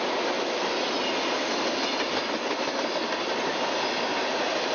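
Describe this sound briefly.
Freight cars of a long Burlington Northern train rolling past at close range: a steady, loud rush of steel wheels on the rails.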